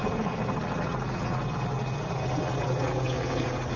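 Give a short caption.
Light turbine helicopter hovering close to the ground: a steady engine and rotor noise with a thin, high, steady whine.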